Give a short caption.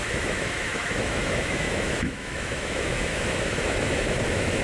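Two aerial firework shells bursting.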